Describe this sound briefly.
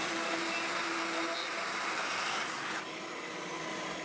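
A ShopBot Desktop CNC router's spindle running steadily as its straight bit cuts radiata pine.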